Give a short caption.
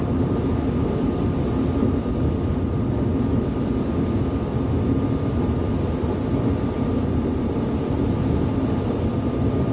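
Y2 diesel multiple unit running at speed, heard from the driver's cab: a steady engine drone and rumble from the wheels on the rails.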